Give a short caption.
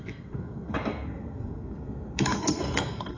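Metal clicks and rattles of a commercial cylindrical lever lock being taken apart by hand: the outside lever comes off and the brass lock chassis and rose are handled. The clicks come scattered.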